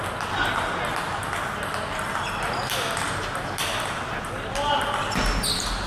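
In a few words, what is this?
table tennis ball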